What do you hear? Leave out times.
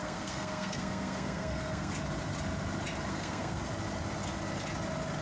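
Kubota farm tractor's diesel engine running steadily as the tractor drives along, with scattered light clicks and rattles.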